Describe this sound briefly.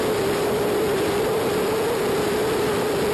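BMW F800GS motorcycle's 798 cc parallel-twin engine running at a steady cruise, with a constant drone under heavy wind and road rush on a bike-mounted camera. The pitch holds steady throughout, with no gear changes or throttle blips.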